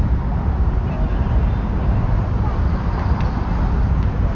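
City street ambience: a steady rumble of road traffic from passing cars, with faint voices of passers-by.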